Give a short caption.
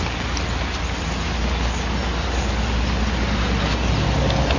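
Rain falling, with scattered drops ticking close to the microphone, over a steady low rumble that grows slightly louder.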